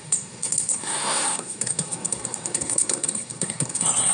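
Computer keyboard typing: quick, irregular keystrokes. Two brief, faint high-pitched whistles, about a second in and near the end.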